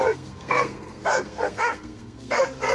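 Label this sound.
dog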